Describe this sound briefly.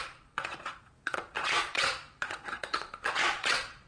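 A pistol with a weapon-mounted light being worked into and out of a rigid plastic holster: a series of sharp plastic clicks and snaps as it seats and releases, about seven in all with short pauses between.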